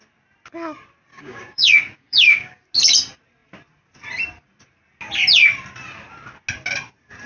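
Nias hill myna calling loudly: three sharp calls sweeping down in pitch, about half a second apart, then a fourth a couple of seconds later, with softer chatter and clicks between.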